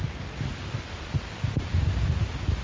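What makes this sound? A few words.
hum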